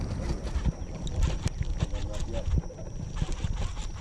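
Rumbling handling noise on the camera's microphone with many small, irregular knocks and clicks as hands move close around it, over a faint steady high tone.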